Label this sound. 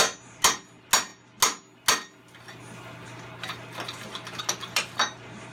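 hammer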